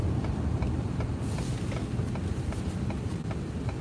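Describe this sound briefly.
Low steady rumble inside the cab of a Ford F-250 with the 6.7-litre Power Stroke V8 turbodiesel, rolling slowly, with a faint even ticking throughout and a couple of brief hisses.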